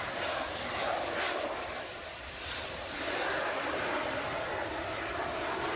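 Military jet aircraft taking off, its jet engine noise loud and steady throughout.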